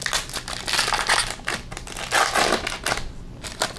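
Foil wrapper of a Donruss Optic trading-card pack crinkling and tearing as hands pull it open, in irregular bursts, loudest about two and a half seconds in.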